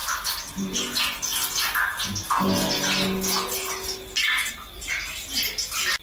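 Water poured from a stainless steel jug splashing into a stainless steel tray, with some low steady tones in the middle of the pour. It starts just after the beginning and cuts off suddenly near the end.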